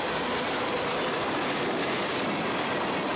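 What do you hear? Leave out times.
Norfolk Southern freight train's multi-chime air horn sounding a chord in blasts.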